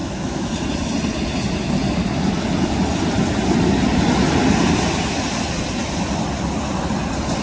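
Sea surf breaking and washing ashore, a steady rushing that swells about three and a half to four and a half seconds in.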